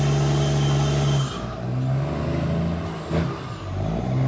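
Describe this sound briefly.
Cummins ISX inline-six diesel in an International ProStar truck running, its pitch dipping and climbing again several times as engine speed changes, in keeping with shifts through an 18-speed gearbox.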